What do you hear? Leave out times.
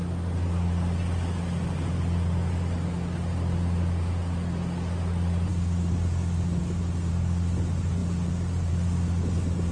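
Car ferry's diesel engine droning steadily while underway: a constant low hum with a steady rushing noise over it.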